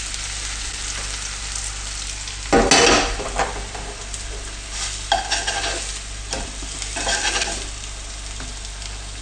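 Tofu slices sizzling in hot oil in a nonstick frying pan, a steady hiss throughout. A loud clank comes about two and a half seconds in, and later a few scrapes and taps as a plastic spatula lifts the slices from the pan.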